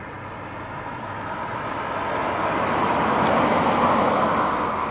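A vehicle passing by, its noise swelling to a peak about three and a half seconds in and then fading.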